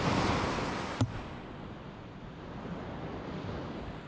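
Sea waves washing on a pebble shore with wind on the microphone. A louder rushing hiss fades over the first second, a single sharp knock comes just over a second in, and a quieter steady wash follows.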